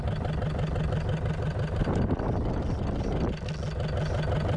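Diesel engine of a small fishing boat running at low speed, a steady low, pulsing throb.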